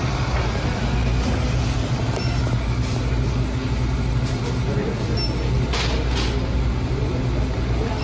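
Big-box store ambience: a steady low hum with faint distant voices and a faint high beep every few seconds. Two brief rustles come a little past halfway as a wrapped card box is handled.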